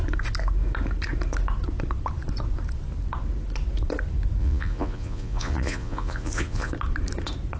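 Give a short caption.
Close-miked ASMR mouth sounds: wet lip and tongue clicks and smacks from words mouthed without voice (the 'fishbowl effect'), an irregular patter of many small clicks.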